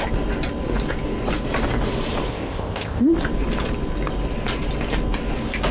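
Close-up chewing and small wet mouth clicks of someone eating soft cream-filled roll cake. About three seconds in there is a short rising hum from the eater.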